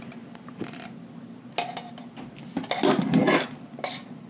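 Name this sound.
hand mixer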